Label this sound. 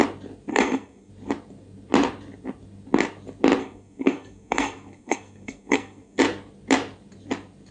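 chewing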